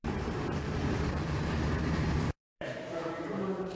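Steady low rumble of outdoor vehicle and traffic noise for about two seconds, cut off suddenly. Then quieter indoor room sound with a faint voice near the end.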